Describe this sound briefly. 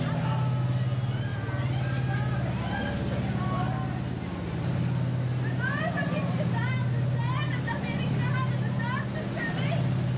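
Deep, steady engine drone of a restored WWII tank running close by, swelling and easing slightly, under the chatter of a crowd.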